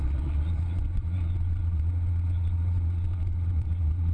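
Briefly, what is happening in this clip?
Onboard sound of a Lotus Exige S at speed on a race circuit: a steady, heavy low rumble of engine and road noise.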